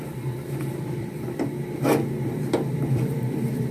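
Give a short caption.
A silicone spatula stirring and scraping ginger-garlic paste in a nonstick frying pan, over a steady low hum.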